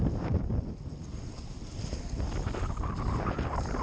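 Wind rumbling hard on the microphone of a Hobie 20 catamaran under sail, with water rushing along the hulls and some short knocks.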